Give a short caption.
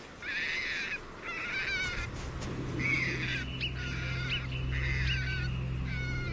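Alpine marmots calling as two of them wrestle.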